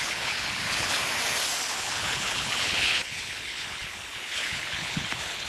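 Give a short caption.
Skis hissing and scraping over snow while wind rushes across the microphone during a downhill run.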